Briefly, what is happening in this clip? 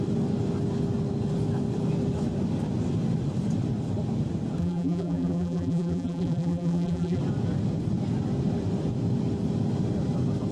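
Steady cabin drone of an Airbus A320-232 airliner in descent, heard from a window seat behind the wing: engine noise and rushing airflow.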